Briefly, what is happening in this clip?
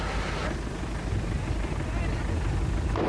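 Steady low rumbling noise.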